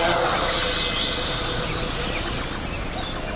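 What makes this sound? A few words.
quadcopter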